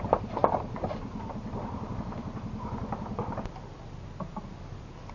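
Scattered light clicks and knocks from a spinning rod and reel being handled while fishing a micro jig, over a low steady hum.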